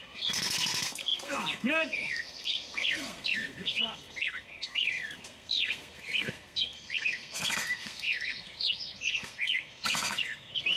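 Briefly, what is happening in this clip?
Wild birds chirping steadily, many short calls overlapping. A few sudden bursts of noise cut across them.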